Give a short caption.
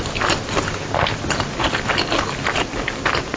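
Close-miked eating of janchi guksu, thin wheat noodles in broth: chewing with many small wet clicks throughout.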